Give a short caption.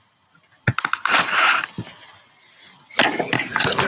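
Clattering and scraping of objects being handled close to the microphone.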